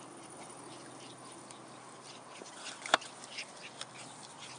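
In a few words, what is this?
puppy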